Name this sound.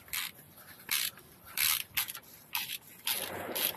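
brush scrubbing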